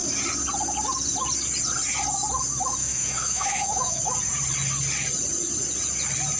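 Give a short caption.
Dusk chorus of insects: a steady high-pitched trilling.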